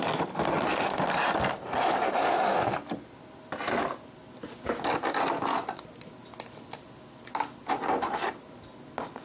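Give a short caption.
Clear plastic packaging crinkling and scraping as a diecast model airliner is worked out of its plastic tray.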